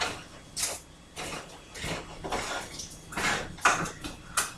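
Can opener being turned around a can lid: a short rasping scrape with each turn, about two a second, unevenly spaced.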